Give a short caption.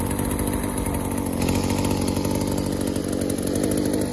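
Echo two-stroke string trimmer engine running steadily after its loose intake manifold was tightened and resealed with a new gasket, curing the vacuum leak that kept it from starting.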